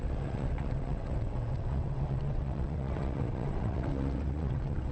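Car engine running and tyres rumbling over a rough dirt track, heard from inside the cabin. The engine hum rises slightly about two to three seconds in, then eases off.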